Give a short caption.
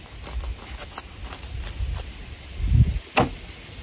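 A fillet knife slicing a walleye fillet off the frame on a plastic cutting board: quiet scrapes with a few sharp clicks and knocks of the blade and fish against the board, over a steady high chirring of insects.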